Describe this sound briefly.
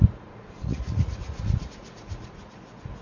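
Hands rolling a thin coil of clay between the palms.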